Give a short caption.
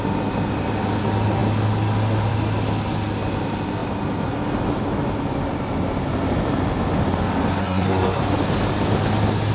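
Motorcycle engine running at a steady pace with wind rushing over the bike-mounted microphone: a constant low hum under a steady noisy rush.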